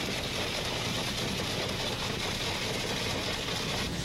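Hydro-demolition unit running steadily: the noise of its high-pressure water jet blasting the concrete deck, over a low machine hum.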